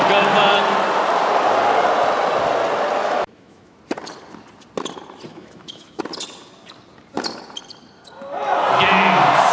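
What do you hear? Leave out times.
Tennis ball bouncing and being struck by rackets on a hard court, sharp knocks over a quiet arena, each rally ending in a crowd bursting into cheers and applause.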